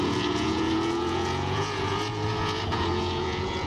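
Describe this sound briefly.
Two Superstars Series race cars' V8 engines accelerating hard out of a corner, the pitch rising as they pull away.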